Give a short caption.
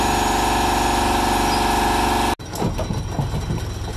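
Fishing boat's engine running loud and steady.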